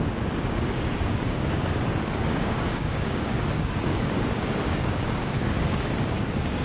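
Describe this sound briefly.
Steady wind noise rushing over a motorcycle rider's helmet-mounted microphone at around 135 km/h. It is an even, unbroken noise with no clear engine note standing out.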